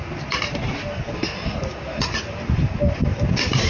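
Metal spoons clinking and scraping in ceramic bowls of porridge, with a few sharp taps about half a second, two seconds and three and a half seconds in, and soft eating sounds between.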